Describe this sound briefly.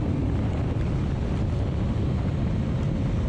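Honda CBR929RR's inline-four engine running at highway cruising speed under a steady, loud rush of wind noise.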